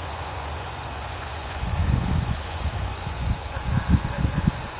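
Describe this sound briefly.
Insects trilling in the grass: a steady high-pitched buzz that breaks off briefly now and then, over low rumbles and a few soft knocks on the microphone.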